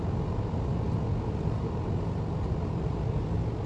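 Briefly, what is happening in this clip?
Steady low rumble of road and engine noise heard from inside a moving car.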